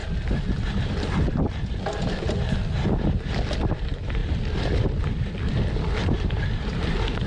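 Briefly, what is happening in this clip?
Cyclocross bike ridden at race pace: heavy wind buffeting on the microphone, with frequent sharp knocks and rattles from the bike over the course.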